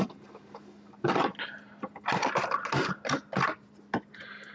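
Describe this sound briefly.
Trading cards and rigid plastic top loaders being handled: irregular clicks, taps and plastic rustles.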